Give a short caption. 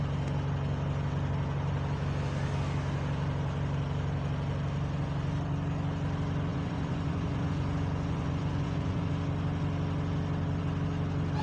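A bus engine runs with a steady low hum, heard from inside the passenger saloon.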